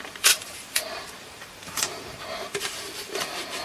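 A few sharp clicks and taps of a metal end piece being handled and pushed onto a black PVC drain pipe. The loudest click comes about half a second in, with fainter ones near one and two seconds.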